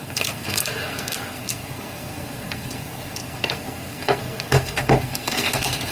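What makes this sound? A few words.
screwdriver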